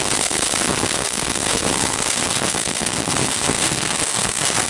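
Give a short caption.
MIG welding arc from a Tenya Multimig265 welder running aluminium wire on aluminium: a steady, dense crackle and hiss held as one continuous bead.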